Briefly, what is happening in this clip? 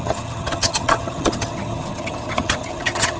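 Starch-coated chicken strips sizzling as they shallow-fry in oil in a frying pan.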